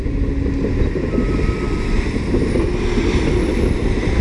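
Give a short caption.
Cat D7E diesel-electric bulldozer running close by under load, its tracks moving as the blade pushes a pile of soil. The sound is loud and steady.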